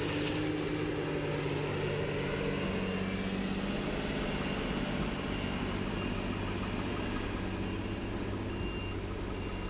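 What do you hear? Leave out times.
Heavy diesel engines running steadily: a tipper truck close by and tractors pushing maize silage up the clamp.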